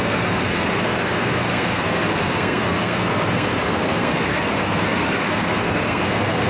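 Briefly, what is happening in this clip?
Loud, steady industrial din of a processing plant's ventilation fans and machinery, an even rush with a low hum underneath.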